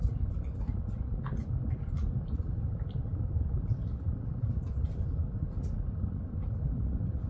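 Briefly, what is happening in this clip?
A Jindo-mix dog chewing a treat, with many short crunchy clicks scattered irregularly, over a steady low rumble.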